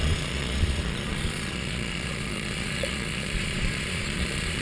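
A faint, steady engine drone with outdoor background noise, and wind rumbling on the microphone in the first moment.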